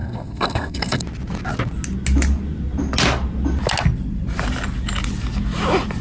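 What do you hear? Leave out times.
Hands handling small zippered hard-shell cases on a desk: zipper runs, scrapes and light taps.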